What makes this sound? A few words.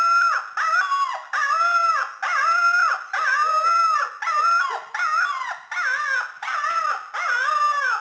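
puppy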